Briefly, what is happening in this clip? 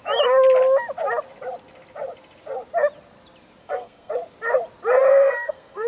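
Hunting dogs baying in repeated bursts of barks and howls while trailing a hare, with short pauses between the bursts.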